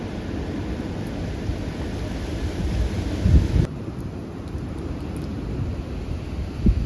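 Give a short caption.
Wind blowing across a phone microphone outdoors, in gusts that rise and fall. The sound is heaviest at the low end and changes abruptly several times as short clips cut from one to the next.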